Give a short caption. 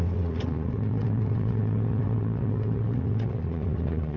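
In-cabin sound of a turbocharged 2002 Hyundai Tiburon's 2.0 L four-cylinder engine under hard track driving.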